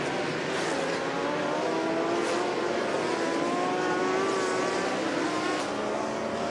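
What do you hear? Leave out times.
Racing motorcycle engines at high revs, several pitches sliding up and down at once as bikes pass.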